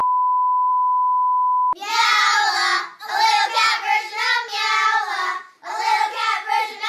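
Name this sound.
singing voice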